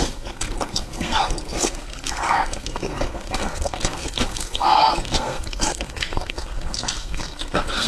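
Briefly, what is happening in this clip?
Close-miked eating of a whole steamed chicken: wet tearing of meat and skin by gloved hands, with chewing and lip-smacking clicks.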